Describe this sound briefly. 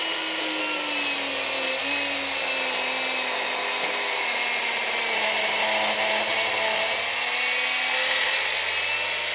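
Milwaukee M12 Fuel cordless circular saw with a 36-tooth finish blade making a maximum-depth cut through a hard maple block. The motor runs steadily under heavy load, and its pitch sinks slowly through the cut as the blade slows.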